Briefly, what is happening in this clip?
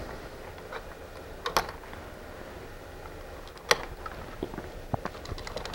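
Plastic zip ties being snipped with small cutters.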